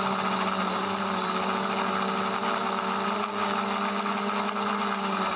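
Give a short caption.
A DJI F450 quadcopter's four brushless motors and propellers whining steadily in flight, heard close up from a camera mounted on the frame. The pitch wavers slightly up and down as the motors change speed.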